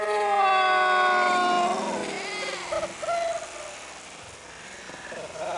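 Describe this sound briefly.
Voices slowed down by slow-motion playback.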